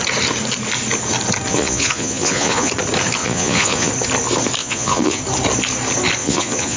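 Close-miked eating sounds: chewing and wet mouth clicks and smacks, repeated irregularly, as people eat rice and fried food by hand, over a steady high hiss.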